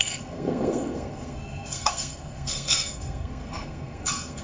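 Metal spoon and fork clinking against a ceramic bowl about four times while eating, over a steady low hum.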